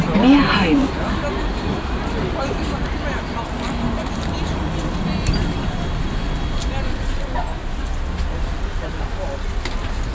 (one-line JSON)
{"title": "cologne, neumarkt, strassenbahnhaltestelle", "date": "2009-01-21 15:50:00", "description": "strassenbahnhaltestelle am frühen abend, feierabendverkehr, durchsagen, schritte, konversationen im vorübergehen\nsoundmap nrw: social ambiences/ listen to the people - in & outdoor nearfield recordings", "latitude": "50.94", "longitude": "6.95", "altitude": "56", "timezone": "Europe/Berlin"}